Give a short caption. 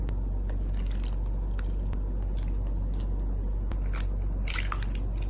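Kitchen baking sounds over a steady low hum.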